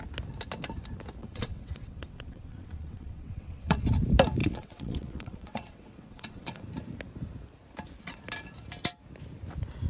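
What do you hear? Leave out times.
Metal camp cookware and utensils clinking and tapping in many small irregular clicks.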